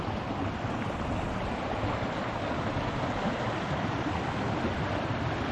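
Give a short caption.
Heavy rain falling on a muddy pond, a dense crackle of drops hitting the water.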